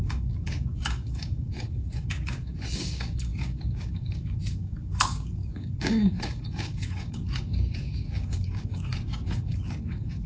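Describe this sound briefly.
Close-up chewing and crunching of raw carrot sticks: repeated crisp crunches and wet mouth clicks over a steady low hum.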